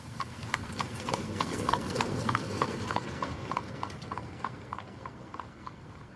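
A horse's hooves clip-clopping in a steady rhythm, about three to four clops a second, over a soft hiss. The clops grow louder to a peak about one and a half to two and a half seconds in, then fade away as the horse passes.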